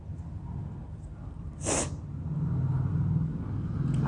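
A woman sneezing once, sharply, about two seconds in, a sneeze provoked by sniffing black pepper.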